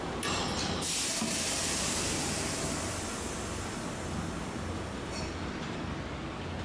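Train driving simulator's train sound as the brake lever is pulled all the way: a couple of clicks, then a loud rush of hiss starts about half a second in and slowly fades over several seconds, as the simulated train brakes toward a stop.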